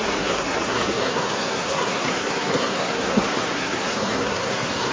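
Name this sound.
creek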